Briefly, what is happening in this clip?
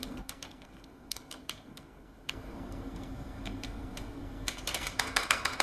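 Typing on a computer keyboard.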